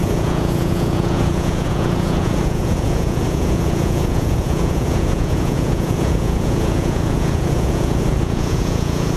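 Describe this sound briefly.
Motorcycle engine running steadily at cruising speed, heard on board, with wind rushing over the microphone. The engine note holds even, with no revving or gear changes.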